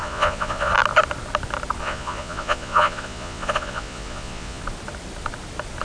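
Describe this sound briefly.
Scattered small clicks and rustles of a body-worn action camera rubbing and knocking against the wearer's clothing and gear as he moves.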